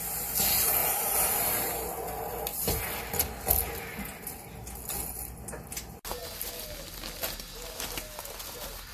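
Water rushing out through an electric water heater's brass drain valve into a garden hose as the tank is drained and flushed: a loud hissing rush that starts abruptly just after the start, then cuts off briefly about two-thirds through and goes on quieter.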